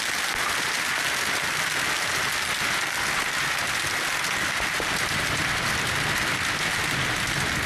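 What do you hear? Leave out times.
Hail and rain pelting down on muddy ground and paving: a steady hiss scattered with sharp clicks of individual hailstones striking.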